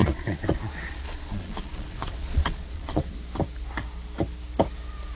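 Irregular sharp clicks and light knocks of twigs and wood being handled, about two to three a second, over a low steady hum.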